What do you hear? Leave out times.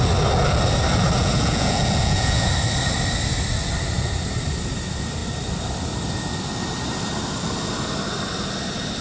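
F-16 fighter jet engine whining as the jet taxis past, fading away.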